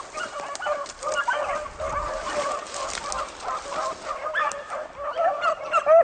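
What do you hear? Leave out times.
A pack of beagles baying and barking while running a rabbit.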